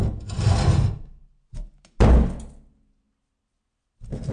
wheelbarrow put down on concrete floor metal hits impacts thuds and slide
recorded with Sony PCM-D50, Tascam DAP1 DAT with AT835 stereo mic, or Zoom H2